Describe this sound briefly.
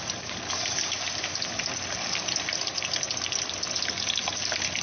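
Floured karaage pieces deep-frying in a pan of hot oil: a steady, dense sizzle with fine crackling throughout.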